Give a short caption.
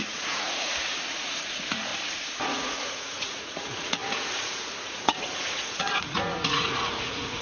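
Crab pieces tipped into hot oil and onion-tomato masala in a large iron kadai, frying with a steady sizzle while a flat iron ladle stirs and scrapes against the pan, giving short clicks.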